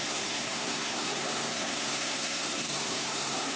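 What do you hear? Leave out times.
Bitter melon and tofu sizzling in a hot wok, stirred with a metal ladle that clinks and scrapes against the wok now and then.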